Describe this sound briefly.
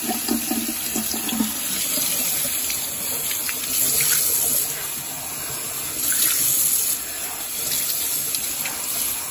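Cold tap water running steadily into a sink, splashing onto and through a Dyson vacuum filter held under the stream.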